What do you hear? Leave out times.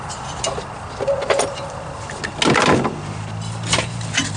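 Metal clanks and knocks from parts being handled in a car trunk as the original bumper jack is lifted out.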